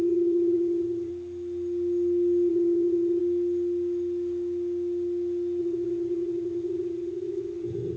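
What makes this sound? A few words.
singing bowl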